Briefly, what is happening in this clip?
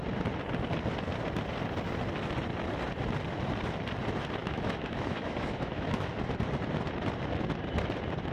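Loud, steady wind buffeting on a microphone held out of a moving passenger train, mixed with the rumble of the train rolling along the track at speed.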